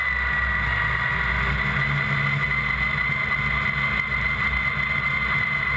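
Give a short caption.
Snowmobile engine running at speed, its whine drifting slowly up and down in pitch as the throttle changes, with a steady rush of wind and spray underneath.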